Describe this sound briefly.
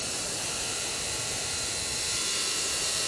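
Bench grinder running steadily with a wire wheel brushing rust off a steel Estwing hammer: motor whir with wire bristles scratching on the metal.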